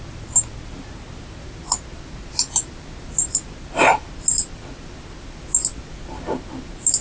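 Computer mouse clicks and keyboard keystrokes. Single clicks come every second or so, then a quick run of keystrokes near the end.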